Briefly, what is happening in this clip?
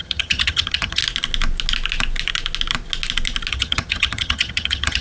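Continuous fast typing on a TGR Dolice Alice-layout mechanical keyboard fitted with BSUN BCP switches on an aluminium plate and Linworks retro keycaps. The keystroke clacks run as a dense, even stream, broken by a few brief pauses.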